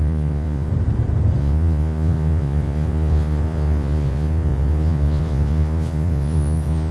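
Truck driving along, heard from inside the cab: a steady low rumble of engine and road noise.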